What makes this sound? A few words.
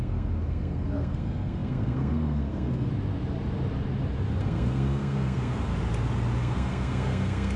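scooter engine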